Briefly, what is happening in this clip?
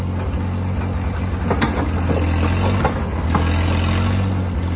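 The LeRoi gasoline engine of a Schield Bantam T35 cable excavator running under load, its steady note shifting a few times as the machine digs and swings. There are several sharp knocks from the machinery.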